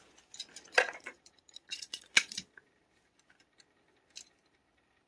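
Sharp clicks and snaps of a plastic blister pack being opened to free a Hot Wheels die-cast car, the two loudest about a second and two and a half seconds in, with lighter ticks between them.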